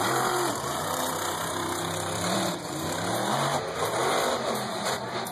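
The Patriot monster truck's supercharged V8 engine revving hard, its pitch rising and falling several times as the truck drives and launches off a dirt jump.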